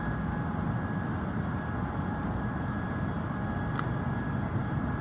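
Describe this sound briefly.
Steady mechanical drone: a low rumble with a thin, constant whine above it. A few faint short ticks or chips break through now and then.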